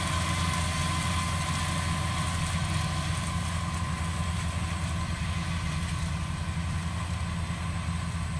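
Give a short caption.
Farm tractor's diesel engine running steadily as it plows a field, a deep even hum that slowly grows quieter.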